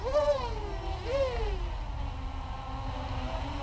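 FPV racing quadcopter hovering some way off: its KDE 2315 2050kv brushless motors and 6-inch props give a buzzing whine. The pitch rises and falls twice in the first second and a half as the throttle is blipped, then holds steady. A low steady rumble runs underneath.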